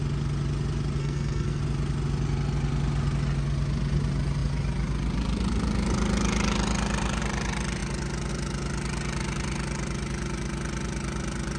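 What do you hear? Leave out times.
Westinghouse iGen4500 inverter generator running steadily as an APU. Its engine speed steps up and down a few times, changing the pitch of its hum.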